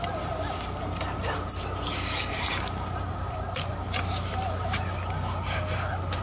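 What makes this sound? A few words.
coyote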